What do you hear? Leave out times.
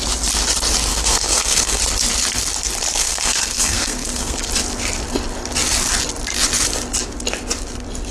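Close-up eating sounds: a crisp nori seaweed wrapper crackling and tearing as a hot dog taco is bitten and chewed, with wet mouth sounds.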